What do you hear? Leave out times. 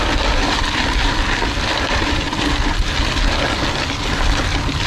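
Mountain bike climbing a rocky dirt trail: its Maxxis tyres crunch and crackle over gravel and rock, with small clicks and rattles from the bike over a steady low rumble.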